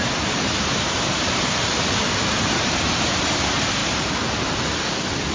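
Steady rush of white water over rocks in the Tallulah River below: an even, unbroken hiss.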